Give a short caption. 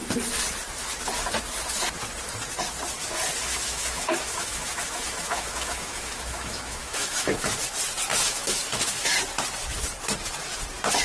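Hands dividing bread dough and pressing it into balls on a flour-dusted wooden board.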